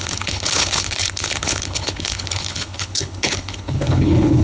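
Thin clear plastic bag crinkling and crackling as a clear plastic sprue of model kit parts is worked out of it. Near the end the crackling gives way to a short low droning sound.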